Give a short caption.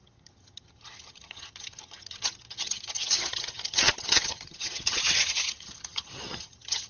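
Panini Ascension basketball card packs being torn open, their foil wrappers crinkling in repeated bursts as the packs are handled.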